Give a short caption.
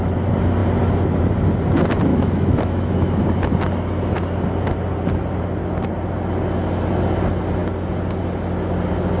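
Amtrak passenger train running past, with sharp clicks and knocks of the wheels on the rails.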